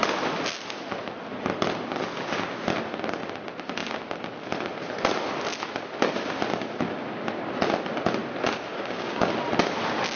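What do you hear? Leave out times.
Dense, unbroken barrage of many fireworks going off at once: rockets and aerial shells bursting, with bangs and crackles overlapping continuously.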